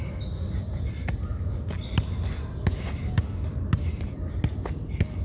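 A soccer ball being juggled, each touch off the player's foot or knee a short dull thud. The touches come sparsely at first, then about every half second to three quarters of a second from about a second in.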